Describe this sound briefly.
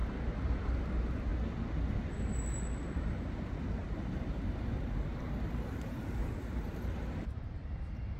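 Steady city traffic noise: a continuous low rumble of passing road vehicles.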